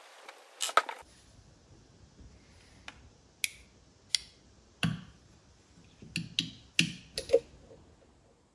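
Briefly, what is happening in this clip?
Stainless steel plate and small metal fittings being handled and fitted: a series of separate metallic clinks, knocks and rattles with quiet gaps between them, with a short buzzing stretch early on.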